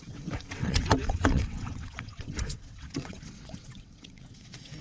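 Water splashing as a hooked fish thrashes at the surface beside a boat and is netted, with scattered sharp knocks. It is loudest about a second in.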